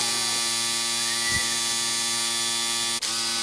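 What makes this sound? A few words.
buzz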